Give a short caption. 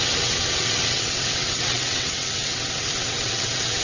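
Blueberry packing line machinery running: the sorting conveyor and its motors give a steady hum under a constant hiss.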